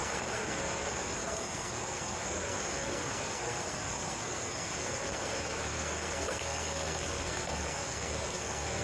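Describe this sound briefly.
Steady high-pitched insect chorus, like crickets, running throughout.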